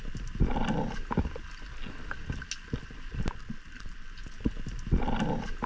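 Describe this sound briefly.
Muffled underwater sound heard through a camera housing during a freedive: water rushing and gurgling with irregular low thumps.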